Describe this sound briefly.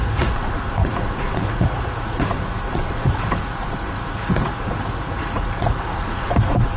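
Irregular single clicks of a computer mouse and keyboard keys over a faint steady hum.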